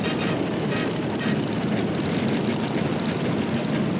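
Vintage garden tractors driving past in a line, their small gasoline engines running steadily at a travelling pace, one machine after another close by.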